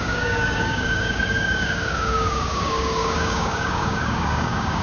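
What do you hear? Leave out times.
Police car siren on a Metropolitan Police BMW X5 armed response vehicle, switching between modes: a fast yelp.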